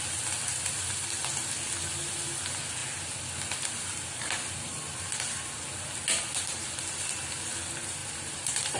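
Chopped onion with green chillies and curry leaves sizzling steadily in hot oil in a nonstick kadhai over a medium flame, stirred with a silicone spatula. A few sharp clicks of the spatula knocking against the pan come in the second half.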